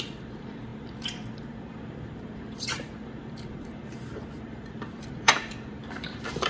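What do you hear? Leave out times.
Close-up eating sounds: scattered wet chewing and lip smacks, with small clicks of a spoon scraping marrow from a beef shank bone, over a faint steady hum.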